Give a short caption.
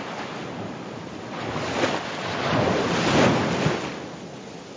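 Ocean surf.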